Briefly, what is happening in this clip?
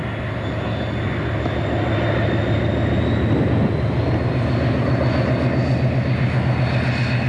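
British Rail Class 56 diesel-electric locomotive, with its Ruston-Paxman V16 engine, working under power at the head of a loaded coal hopper train as it approaches and passes, over the rumble of the wagons.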